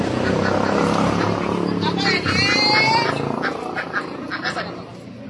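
Busy sidewalk street noise with people talking nearby, and a duck quacking.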